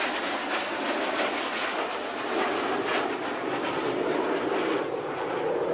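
Jet engine roar from four U.S. Navy F/A-18 Hornets flying overhead in diamond formation: a steady rushing noise that swells and ebbs a little and begins to fade near the end.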